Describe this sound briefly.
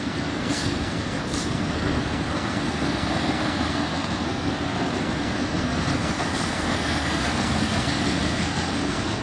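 Freight locomotive horn blowing.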